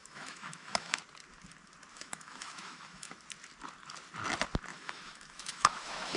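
Leaves and twigs of a berry bush rustling, with scattered small clicks and snaps, as berries are picked by hand.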